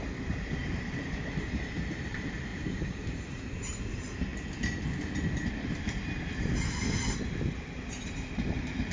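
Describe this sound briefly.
Moroccan ONCF electric locomotive E-1261 hauling a passenger train past at speed.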